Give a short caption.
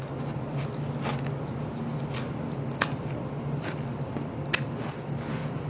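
Someone chewing and biting crunchy fried food close to the microphone.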